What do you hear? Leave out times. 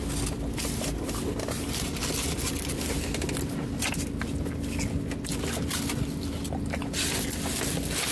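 Brown paper takeout bag rustling and crinkling as hands handle the food inside it, with a steady low hum underneath.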